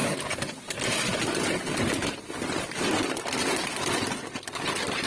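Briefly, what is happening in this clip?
Shopping bags and packages rustling and knocking as they are handled in an open car boot, with a dog heard now and then.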